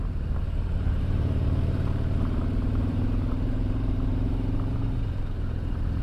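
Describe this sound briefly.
Harley-Davidson Road Glide's V-twin engine running steadily while riding, heard from on the bike over a rush of wind noise. The engine note rises and eases off a couple of times as the throttle is worked through gentle curves.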